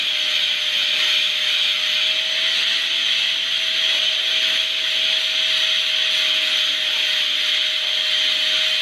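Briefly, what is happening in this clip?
Electric angle grinder running steadily with its disc grinding into a coconut's husk: a steady motor whine over a dense abrasive hiss.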